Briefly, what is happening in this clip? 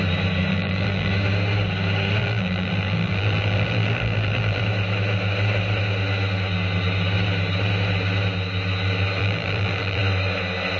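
Quadcopter drone's electric motors and propellers buzzing steadily in flight, heard close up from a camera mounted on the drone, the pitch wavering slightly as it manoeuvres.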